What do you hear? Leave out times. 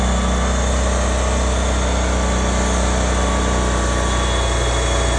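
Vermeer SC252 stump grinder's 35 hp Kohler engine running steadily, its level swelling and easing a little.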